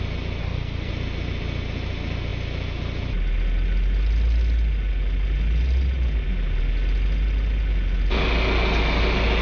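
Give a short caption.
Engines and a Brandt grain auger running steadily while a tandem truck unloads soybeans into a bin.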